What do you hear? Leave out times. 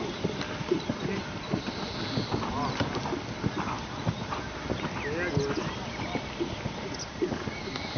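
A horse trotting on a sand arena, its hoofbeats soft and dull, under a low murmur of distant voices.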